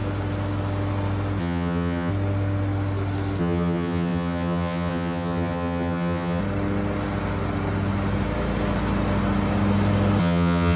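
An engine running steadily, a low even hum over a noisy background that grows slightly louder near the end.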